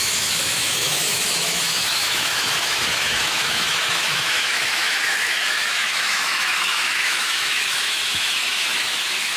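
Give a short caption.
HO-scale Lima NSWGR C38 model steam locomotive and its coaches running on the layout track, a steady hissing whir of motor and wheels on rail.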